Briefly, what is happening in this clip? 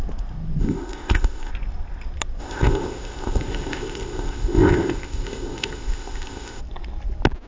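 Muffled underwater sound through a waterproof camera housing.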